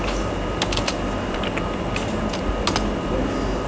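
Computer keyboard keystrokes, a few scattered clicks with louder clusters about a second in and near three seconds, as a terminal command is retyped and entered.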